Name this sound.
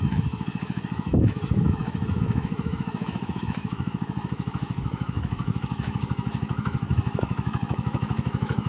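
power tiller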